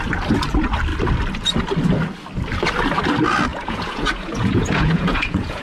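Seawater sloshing and splashing against a boat's hull, with scattered clicks and knocks and a louder rush of water about two and a half seconds in.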